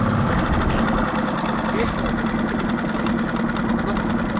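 Boat outboard motor idling steadily, a constant low rough drone.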